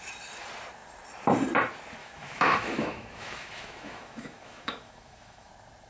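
Pieces of pine handled and set down on a wooden workbench: sharp wooden knocks, two close together about a second in and the loudest a little over two seconds in, then a couple of light taps.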